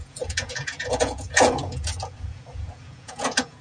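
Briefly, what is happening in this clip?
Metal plumbing fittings clinking as a chrome shut-off valve and hose fitting are handled.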